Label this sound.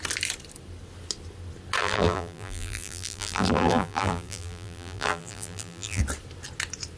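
plastic film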